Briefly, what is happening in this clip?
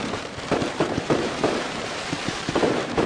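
Consumer fireworks launching and bursting overhead.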